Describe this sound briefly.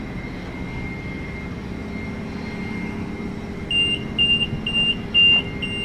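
Automatic slide gate operator running.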